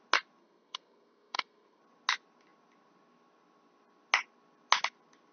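Sharp clicks of small hand cutters closing on a plastic epoxy glue tip as it is being cut off, six or seven at irregular spacing, two in quick succession near the end.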